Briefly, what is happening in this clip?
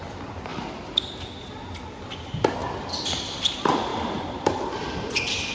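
Tennis rally on a hard court.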